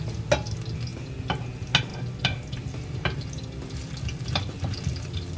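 Smashed garlic cloves sizzling as they fry in olive oil in a skillet, with a metal spoon clinking and scraping against the pan about seven times as it stirs them.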